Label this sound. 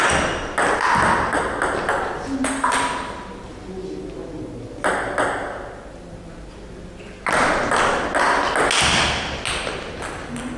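table tennis ball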